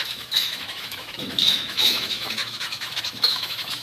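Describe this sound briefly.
Thai ridgeback dog panting with its mouth open, in soft, repeating breaths.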